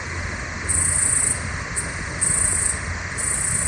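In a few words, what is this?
insect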